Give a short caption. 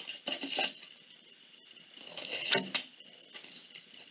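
Aluminum foil crinkling and crackling in irregular bursts as it is twisted and wound into a tight spiral around a wooden spoon.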